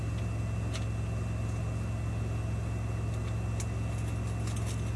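Semi truck's diesel engine idling, a steady low drone heard from inside the sleeper cab. A few light metallic clicks of the screws and bracket being handled on the CB radio.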